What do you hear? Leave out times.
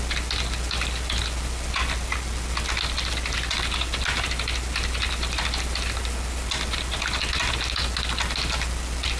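Computer keyboard typing, faint, in short runs of quick keystrokes with brief pauses between them.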